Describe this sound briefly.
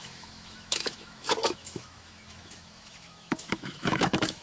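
Sharp plastic and metal clicks and knocks as shrimp go into a stainless-steel electric food chopper and its plastic lid and motor head are fitted.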